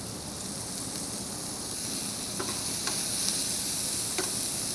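Diced onions sizzling in freshly added oil in a frying pan, the sizzle growing louder about two seconds in as they are stirred. A few short ticks of the stirring utensil against the pan.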